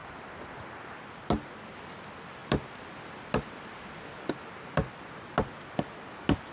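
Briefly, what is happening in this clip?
Small hatchet chopping into a branch lying on the ground.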